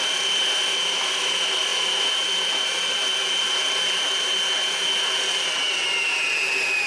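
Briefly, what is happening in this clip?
Kenmore Elite Ovation stand mixer motor running, a steady high whine as it beats pound-cake batter.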